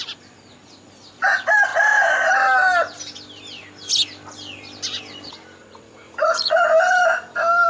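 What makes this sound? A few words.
rooster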